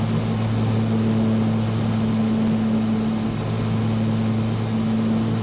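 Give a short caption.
Steady drone of a light twin-engine Cessna's piston engines and propellers in cruise, heard inside the cabin.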